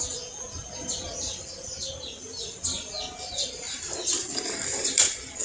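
Small birds chirping faintly in the background. Late on there is a single sharp click as the phone comes free of its protective case.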